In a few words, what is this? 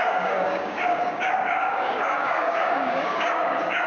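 dog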